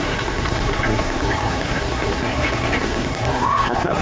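Wind howling around the house: a faint, wavering whistle that glides up and down in pitch, swelling to its highest near the end, with a few light paper ticks from handling.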